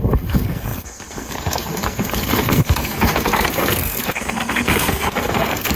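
Mountain bike rolling over rough trail: an irregular clatter of tyres crunching over dirt and stones and the bike rattling.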